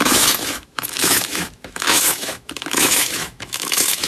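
Slime squeezed and kneaded by hand, crackling and squishing in loud bursts about a second apart.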